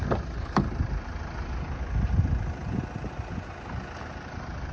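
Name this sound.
car door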